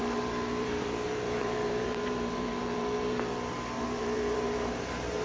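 Laser cutting machine humming steadily, a few constant tones over a low whir, with a couple of faint clicks in the middle.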